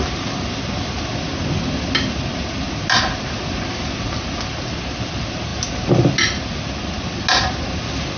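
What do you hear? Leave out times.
Banana fritters frying in hot oil with a faint steady sizzle. Scattered sharp clicks and knocks come from a metal utensil striking the pan and plate as the fried fritters are lifted out.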